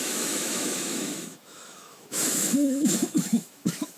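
A man blowing a long, steady breath into a smouldering wasp-nest tinder bundle to coax the ember toward flame. He blows again, then breaks into several short coughs from the smoke.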